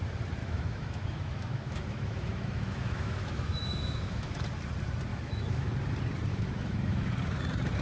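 Steady low rumble of street traffic, growing a little louder near the end, with a few faint clicks.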